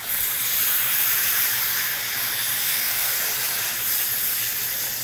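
Coconut milk poured into a hot stainless-steel pan of sautéed peppers and onions, hissing and steaming steadily as the cold liquid hits the hot metal. The hiss starts a moment in and holds even.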